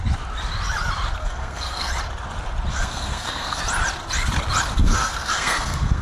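Brushless electric motor of a Traxxas Bandito RC buggy (Velineon VXL-3s system) whining up and down in pitch as the throttle is worked, over low thumps and rumble.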